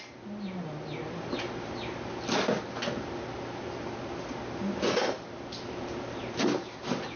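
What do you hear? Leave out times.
A cardboard shipping box being opened by hand: several sharp clicks and knocks spread through, with faint scraping and rustling in between.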